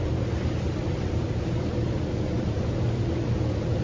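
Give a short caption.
A steady low hum with a faint hiss, even and unchanging throughout.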